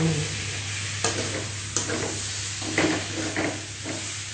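Spatula stirring and scraping food in a steel kadai on a gas stove, with a steady frying sizzle under it and a few sharp scrapes against the pan about a second apart.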